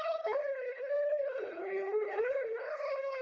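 Doberman howling in long, continuous notes whose pitch wavers and slides up and down, starting just after a brief pause.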